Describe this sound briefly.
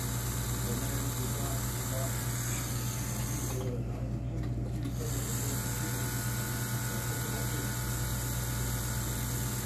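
Electric tattoo machine buzzing steadily as the needle works the skin.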